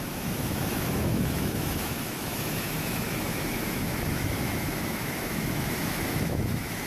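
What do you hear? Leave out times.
Seawater rushing and breaking in white water along a cruise ship's hull as the ship pushes through a choppy sea, with strong wind buffeting the microphone. It is a steady, loud rush throughout.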